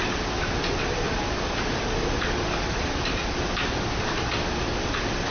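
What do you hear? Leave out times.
HCL EzeeBee computer keyboard keys clicking as someone types slowly.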